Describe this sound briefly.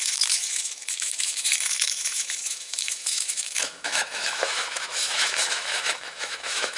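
Thick origami paper crinkling and rustling in irregular crackles as hands fold and press a densely pre-creased sheet into its twist pattern.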